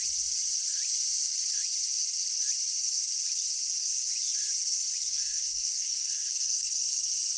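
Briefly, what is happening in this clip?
Large brown cicada (Graptopsaltria nigrofuscata) singing: a loud, continuous, high-pitched sizzling drone with no breaks.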